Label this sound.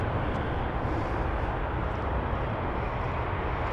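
jet engine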